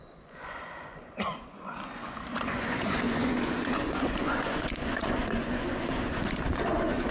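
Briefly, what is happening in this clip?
Polygon Siskiu mountain bike riding down a dirt singletrack: tyres rolling on dirt with a rumble, and rattling clicks and knocks from the bike over bumps.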